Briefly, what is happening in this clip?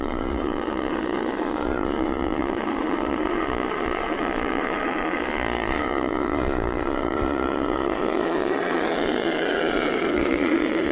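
ESS-One sound module on an RC crawler playing a simulated V8 engine sound, running steadily with its pitch rising and falling gently as the throttle changes.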